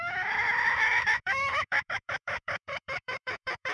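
Female junglefowl lure call: one long drawn-out call, then a fast run of short clucks at about five a second. It is the hen's mating call, used to draw cock birds in.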